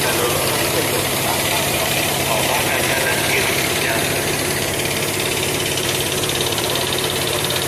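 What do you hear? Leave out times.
MÁV class V43 electric locomotive standing under the wire with its pantograph raised, its transformer and cooling fans giving a steady low hum.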